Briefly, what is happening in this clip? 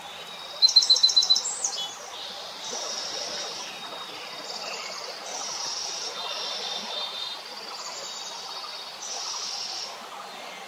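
Several wild birds singing and calling, a chorus of short high phrases.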